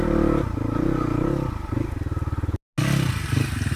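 Crossfire RM250 dirt bike engine revving up and down with the throttle, then running at low revs with an even pulsing beat from about two seconds in. The sound cuts out for an instant just before three seconds.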